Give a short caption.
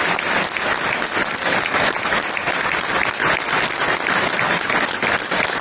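Audience applauding.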